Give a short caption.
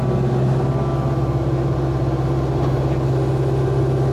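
Kubota KX-057-4 excavator's diesel engine running steadily, a low hum that holds the same pitch and level throughout.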